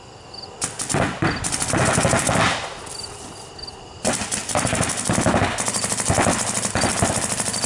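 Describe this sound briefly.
Paintball markers firing rapid strings of shots.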